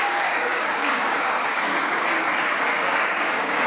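Small crowd applauding, with a voice calling out over the clapping at the start.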